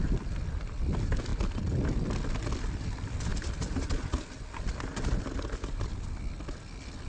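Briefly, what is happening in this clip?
Mountain bike riding on a dirt trail: a steady rumble of wind and tyres on the ground, with frequent clicks and rattling knocks from the bike over rough ground.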